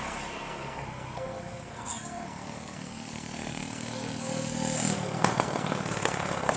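A motorcycle engine running in the background, getting louder from about a second in and loudest near the end, with a single light metallic click about a third of the way through.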